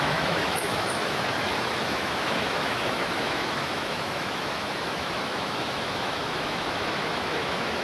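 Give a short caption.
Fast mountain stream rushing over boulders in a steady roar of water.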